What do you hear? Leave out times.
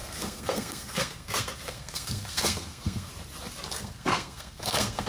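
Paper and plastic packaging crinkling and rustling as items are handled and unwrapped, in irregular short rustles with a few louder ones.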